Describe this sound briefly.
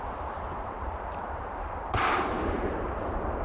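Distant shotgun fire: a few sharp cracks.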